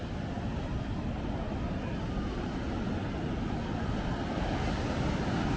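Ocean surf breaking and washing up the beach, with wind buffeting the microphone: a steady rushing noise that grows a little louder near the end.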